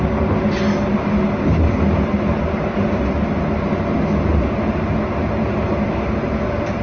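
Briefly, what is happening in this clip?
Double-decker bus's AC electric traction motor whining steadily under way, with body rumble and rattles heard from the upper deck.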